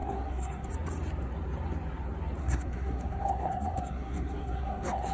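Fine-tip permanent marker writing on a sheet of paper: faint, short scratchy strokes over a steady low hum.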